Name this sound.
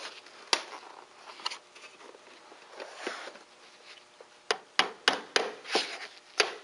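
hammer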